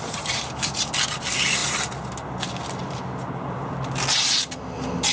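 Hands rubbing and scuffing as Velcro strips and an insulated headliner panel are pressed and slid against the Jeep's plastic interior trim, in irregular strokes of varying length.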